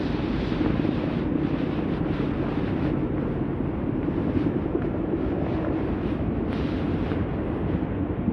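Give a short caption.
City street traffic noise: a steady rumble of passing vehicles that never drops out.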